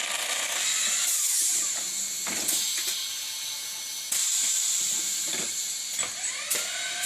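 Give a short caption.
Shizuoka AN-S CNC vertical milling machine running.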